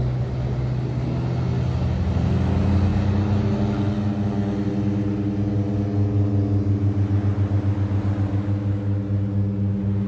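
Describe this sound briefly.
Floatplane on its take-off run across the water.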